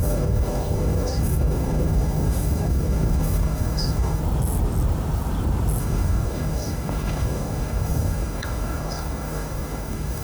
I was interested to measure the radioactivity in the vicinity of the nuclear power station. It turned out that the Geiger counter gave a lower reading (12 cnts/min) here than at home in London or Berlin (20cnts/min). At night the power station is lit like a huge illuminated ship in the darkness. This light has had impacts on the local wildlife.
England, United Kingdom, 24 July 2021, ~17:00